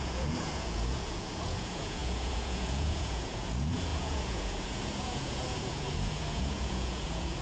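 Outdoor road traffic noise: a steady wash of vehicles with a low rumble, and one louder low thump about three and a half seconds in.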